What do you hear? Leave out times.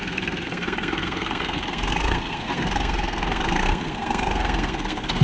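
Swaraj 843 XM tractor's three-cylinder diesel engine running under load while the tractor is stuck in loose sand with its trolley.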